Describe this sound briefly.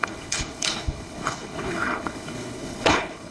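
About six sharp clicks and knocks at irregular intervals over faint tape hiss.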